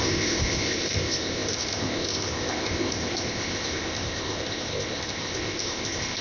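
Steady room noise: a low rumble under a faint hiss, with a few faint ticks.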